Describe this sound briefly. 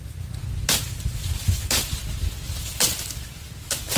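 A blade chopping sugarcane stalks: a run of sharp, irregular knocks, a dozen or more, with short pauses between.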